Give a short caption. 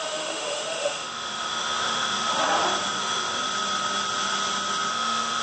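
CNC router spindle running with a steady high whine over a lower hum as the machine head repositions around the part.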